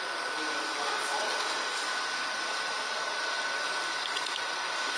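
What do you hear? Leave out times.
H0-scale model train running along the layout, its small electric motor and gearing giving a steady high whine, with a few faint clicks from the track; a murmur of voices sits underneath.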